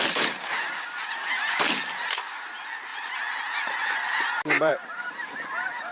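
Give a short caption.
A huge flock of snow geese calling overhead: a dense, continuous clamour of high honking yelps.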